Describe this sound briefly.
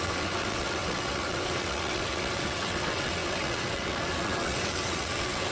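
Tracked mobile crusher running steadily while crushing concrete rubble: a continuous diesel-driven mechanical din with a few sharp clanks of concrete chunks.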